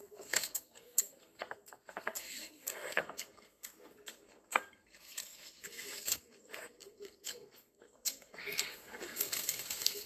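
A person chewing a mouthful of rice paper roll, with irregular wet mouth clicks and smacks and small taps throughout.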